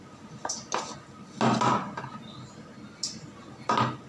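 A few light clicks and knocks of a spoon against a bowl as ginger-garlic paste is added to the mixture, the loudest about two seconds in.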